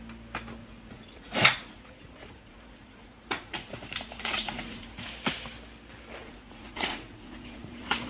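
Sharp knocks of a Camel King 111 sickle on a long pole striking and cutting oil palm frond bases, about six strokes spaced irregularly a second or so apart.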